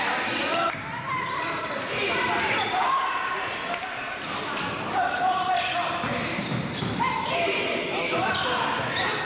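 Basketball being dribbled on a hardwood gym court, with players' shouts and spectators' voices in a large hall.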